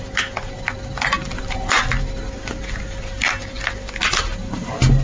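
Batteries being fitted into a TV remote control: a string of small, irregular plastic clicks and knocks from the battery compartment and handset, with one sharper click about one and a half seconds in.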